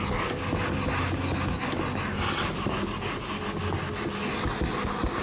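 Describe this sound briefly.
A whiteboard eraser wiping the board in quick back-and-forth strokes: a steady, rhythmic rubbing swish.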